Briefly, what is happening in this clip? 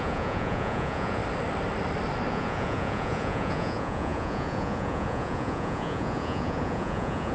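Water poured from a bottle into a steel camping mug, with splashing and light clinks.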